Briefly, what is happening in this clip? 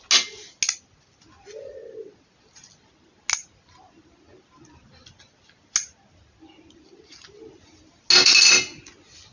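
Small metal tool and parts handled by gloved hands over a ceramic plate on a glass table: a few sharp clicks.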